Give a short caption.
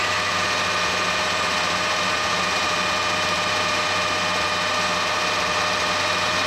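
Metal lathe spinning up.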